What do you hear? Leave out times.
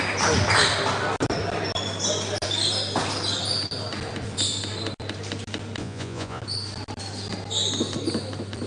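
Sports hall ambience.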